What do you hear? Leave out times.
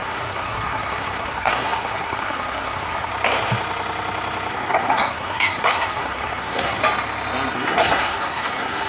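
Cable percussive drilling rig running, its engine and hydraulics droning steadily.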